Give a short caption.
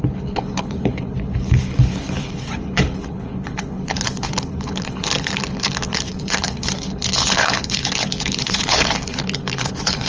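Pokémon booster pack foil wrapper and plastic card sleeve being handled: scattered crinkles and clicks.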